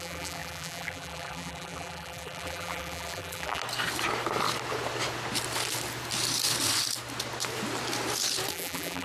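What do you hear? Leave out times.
Loose gravel crunching and rattling as it is scraped and stirred with a small plastic utensil.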